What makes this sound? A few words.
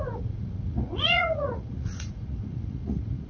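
kitten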